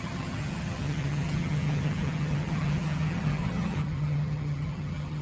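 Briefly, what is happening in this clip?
Steady road traffic on a wet multi-lane avenue: cars passing with continuous road noise.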